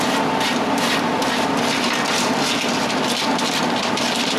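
Crumbled crispy bacon scraped off a foil-lined pan into a hot butter-and-flour roux, crackling and sizzling as it lands, with foil crinkling against the pan.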